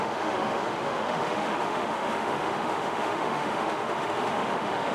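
Heavy rain pouring down in a thunderstorm, a steady hiss with no thunderclap heard.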